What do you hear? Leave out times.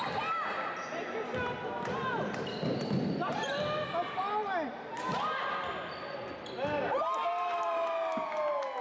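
Basketball being played in a gym: sneakers squeaking on the hardwood in short, sliding chirps, the ball bouncing, and players and spectators calling out.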